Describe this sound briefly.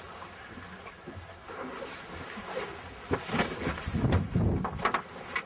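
Wind buffeting the microphone on an open boat deck.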